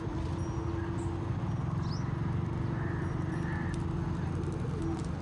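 Outdoor farmyard ambience: a steady low hum with faint bird chirps, and a single sharp click near the end.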